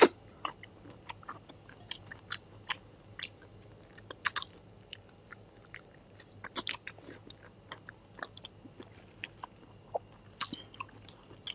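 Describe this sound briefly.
Close-miked eating of raw shrimp steeped in a chili brine: chewing and biting with many sharp, irregular crisp clicks and a few wet smacks.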